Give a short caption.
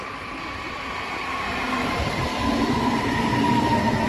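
Red Munich S-Bahn electric multiple unit drawing in and passing close by. It grows steadily louder.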